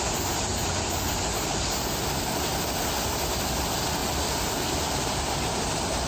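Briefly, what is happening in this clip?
Mountain stream rushing steadily over rocks, with a small cascade spilling into a pool.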